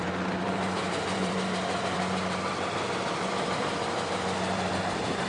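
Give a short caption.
Kubota DC70 rice combine harvester working under load: a steady diesel engine drone mixed with the rushing, rattling noise of its cutting header and threshing machinery.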